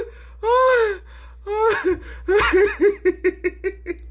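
A man laughing hard: a few long, high-pitched whooping cries, then a rapid run of short laughs that tails off a little before the end.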